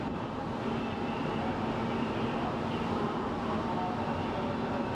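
Steady rush of sea water along the hulls of ships underway side by side, over a constant low machinery hum.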